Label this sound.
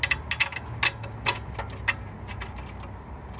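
alternator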